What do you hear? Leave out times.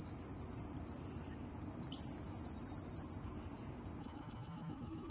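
Russian canary singing.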